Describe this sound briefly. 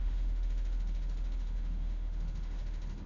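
MAZ 206 city bus heard from inside the cabin while under way: a steady low diesel engine drone with road rumble.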